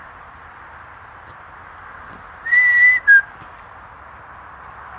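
A person whistling to call a dog: one long level note followed by a short lower note, about two and a half seconds in.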